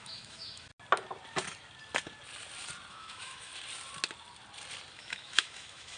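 Wood and charcoal fire in a clay stove under an empty wok, giving a handful of sharp, irregular pops and cracks over a low steady background.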